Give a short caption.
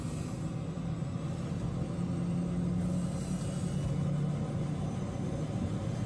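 De Havilland Canada DHC-6 Twin Otter floatplane's Pratt & Whitney PT6A turboprop engine and propeller running, heard from inside the cabin as a steady drone.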